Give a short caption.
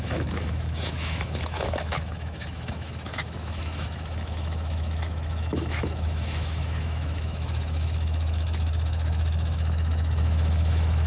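A plastic retort pouch being squeezed out and crinkled.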